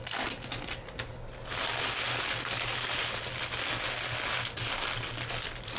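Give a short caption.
Paper trading-card pack wrappers crinkling as they are torn open and handled, with sharp clicks and crackles of cards being tapped into a stack.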